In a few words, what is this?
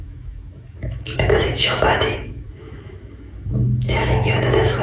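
whispering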